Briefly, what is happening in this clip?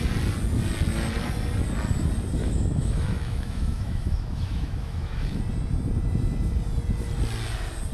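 Electric 450-size radio-controlled helicopter (Chaos 450 Pro) in flight: its motor and rotor whine rises and falls in pitch as it manoeuvres, over a steady low rumble.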